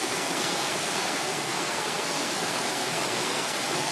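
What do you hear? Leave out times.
Steady, even rushing noise with nothing standing out from it.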